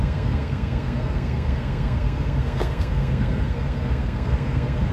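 Steady low background rumble with a single faint click about halfway through.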